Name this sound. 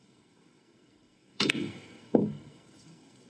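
snooker balls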